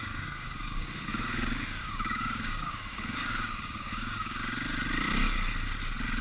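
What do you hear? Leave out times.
KTM off-road motorcycle engine revving up and down as it rides.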